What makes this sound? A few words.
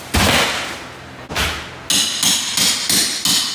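hammer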